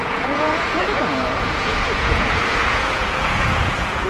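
Distant jet noise from an Airbus A380-841's four Rolls-Royce Trent 900 engines at low thrust while taxiing: a steady rush with a faint steady whine. People's voices are heard over it in the first half.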